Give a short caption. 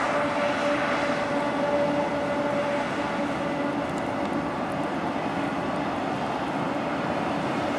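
Freight train of open coal gondola wagons rolling past, wheels clattering steadily over the rail joints.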